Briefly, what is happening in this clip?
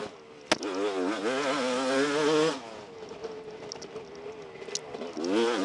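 Husqvarna WR 300 two-stroke dirt bike engine under way, revving up and down with the throttle.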